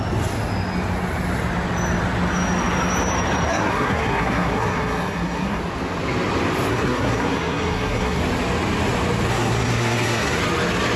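City transit bus running in traffic with steady road noise. Its engine note swells twice, about a third of the way in and again near the end.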